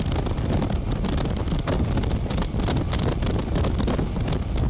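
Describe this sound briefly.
Heavy wind buffeting on the microphone of a Suzuki GS150R motorcycle under way, over its single-cylinder four-stroke engine running at high revs as the bike speeds up past 100 km/h.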